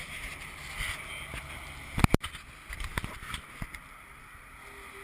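A pushchair rolling over pavement, heard through a camera mounted on it: a low rumble with scattered rattles and knocks, and one loud knock about two seconds in.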